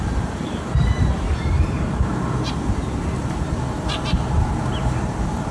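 A few short, high house sparrow chirps in the second half, spaced about a second apart, over a low rumble.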